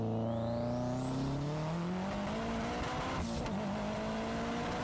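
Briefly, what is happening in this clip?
Mitsubishi Lancer Evolution X GSR's big-turbo 2.0-litre four-cylinder, heard inside the cabin. It cruises at steady revs.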